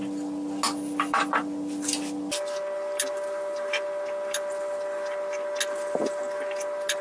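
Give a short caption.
Metal spoon clicking against a glass mixing bowl while scooping sticky curd dough.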